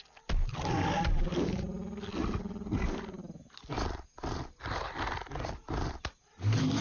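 Deep growls, one lasting about a second starting about half a second in and another near the end, with crunching chewing clicks between them.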